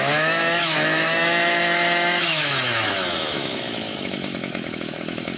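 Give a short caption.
Maruyama BIGM KC26NX two-stroke brush-cutter engine being pull-started.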